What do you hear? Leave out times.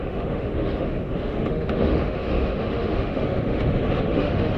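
Wind buffeting the camera microphone and tyre rumble from a mountain bike riding fast along a dirt trail, a steady heavy rush throughout.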